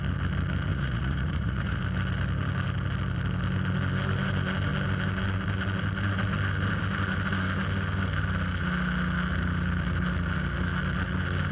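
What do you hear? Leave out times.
Quadcopter drone's electric motors and propellers buzzing steadily in flight, heard up close from the drone itself, the pitch shifting a little now and then as it manoeuvres.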